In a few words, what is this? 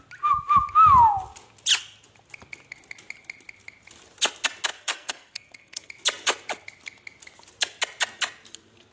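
parrot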